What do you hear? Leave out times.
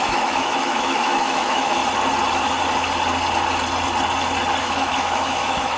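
Water spraying from a Hozelock pump-up pressure shower head into a stainless steel kettle, filling it.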